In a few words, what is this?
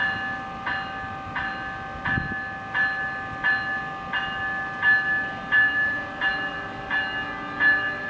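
locomotive bell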